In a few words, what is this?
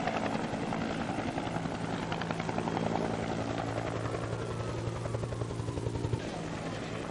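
helicopter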